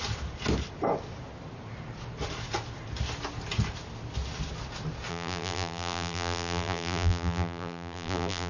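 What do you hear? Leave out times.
Hand-handling sounds: cling film rustling and crinkling, with a few light knocks of small objects set down on a wooden tabletop.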